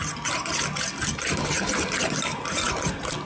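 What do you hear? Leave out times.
A fork stirring and mashing grated Pecorino Romano and black pepper in a bowl into the sauce base: a faint, steady run of small scrapes and clicks of the fork against the bowl.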